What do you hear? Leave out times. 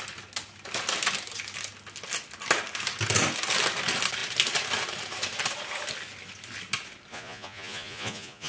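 Clear plastic flower wrapping crinkling and rustling as a bouquet is unwrapped by hand.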